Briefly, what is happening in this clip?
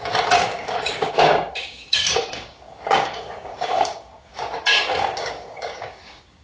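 Metal tools or parts clinking and rattling as they are handled, in irregular clusters of sharp metallic knocks.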